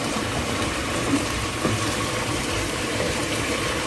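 Hot water being poured from a small saucepan into an aluminium pressure cooker over pieces of seasoned meat, a steady pouring splash.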